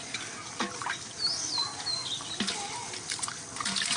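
Muddy water trickling and splashing as fish and a fishing net are lifted out of shallow water by hand, with scattered sharp slaps and clicks, the loudest a single knock a little under a second in and a quick run of them near the end.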